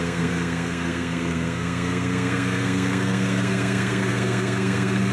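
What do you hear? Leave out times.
Lasko box fan running with a steady motor hum and air rush.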